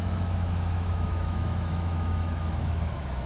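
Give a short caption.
Cabin sound of a Mercedes-Benz O405G articulated diesel bus under way: a steady low engine drone that rises and falls as the bus pulls away and eases off.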